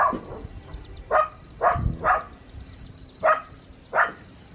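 Dog barking in short, sharp yips, about eight of them at uneven intervals.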